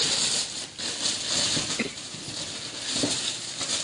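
White tissue paper rustling and crinkling as a leather ankle boot is handled in a cardboard shoebox, with a few knocks.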